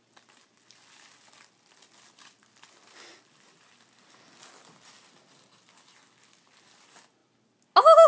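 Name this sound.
wrapping paper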